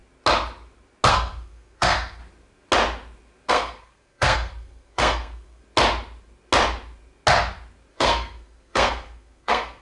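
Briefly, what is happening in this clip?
Flamenco footwork.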